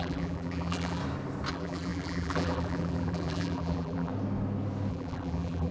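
A steady low mechanical hum with a few light knocks.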